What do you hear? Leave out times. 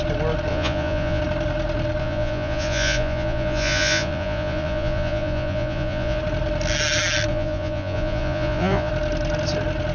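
Small Mariner outboard motor idling with a steady hum.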